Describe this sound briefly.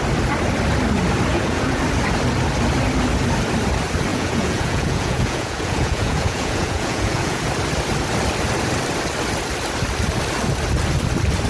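Heavy tropical rain pouring onto an elevated railway station and its tracks: a steady, dense hiss.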